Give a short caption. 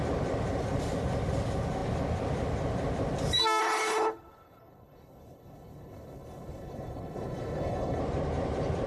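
EMD diesel-electric locomotive running steadily as it pulls away, heard from the cab side window.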